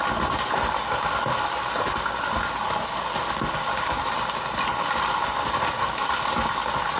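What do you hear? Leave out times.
A plastic toy ice cream cake maker being hand-cranked steadily: a continuous churning rattle with many small irregular clicks from the turning mechanism.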